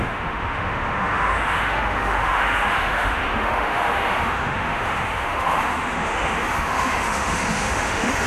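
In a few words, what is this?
vehicle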